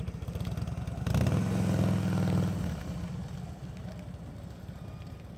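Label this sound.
motorcycle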